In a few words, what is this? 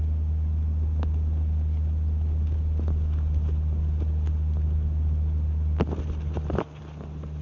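drone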